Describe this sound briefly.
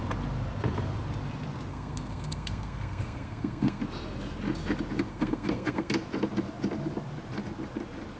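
Scattered light clicks and taps of a screwdriver and a plastic glovebox as the glovebox is screwed back into a car's dashboard with self-tapping screws.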